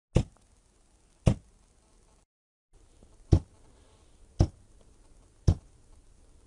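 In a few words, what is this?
Tesla coil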